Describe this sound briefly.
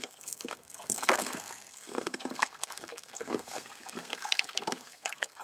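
Water sloshing and splashing around a kayak.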